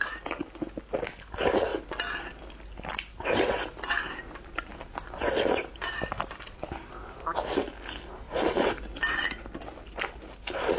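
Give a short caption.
Close-miked eating sounds: spoonfuls of soft tofu in chili-oil broth slurped and chewed.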